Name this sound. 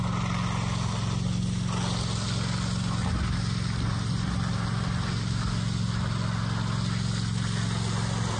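engine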